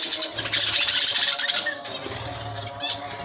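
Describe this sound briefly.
A flock of budgerigars chattering.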